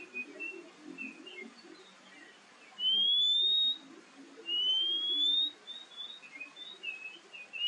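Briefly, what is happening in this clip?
Oriental magpie-robin singing.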